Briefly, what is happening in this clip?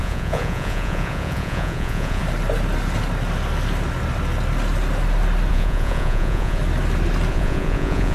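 Steady low rumble of wind and water on open water, heard from aboard a boat.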